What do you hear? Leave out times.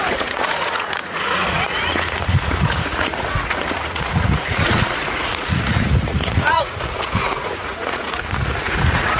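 Outdoor ice hockey game: indistinct shouts and chatter of players and onlookers over skates scraping the ice, with an occasional sharp clack of a stick on the puck.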